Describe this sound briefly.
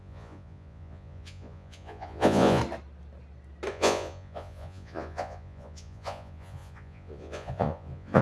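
A cardboard shipping box being opened with a box cutter, giving scattered knocks, clicks and scraping rustles of cardboard.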